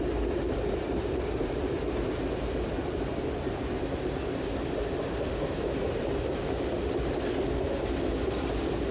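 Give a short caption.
Steam-hauled passenger train, led by Reading & Northern locomotive 2102, rolling across a stone arch bridge above.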